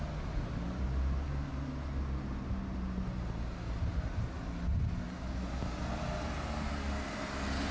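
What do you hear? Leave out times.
Car driving slowly through a town street, its engine and tyres making a steady low hum inside the cabin.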